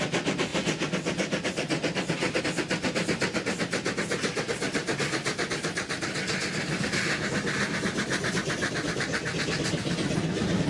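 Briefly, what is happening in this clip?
Two double-heading steam locomotives, NM25 and W22, passing with rapid, overlapping exhaust beats.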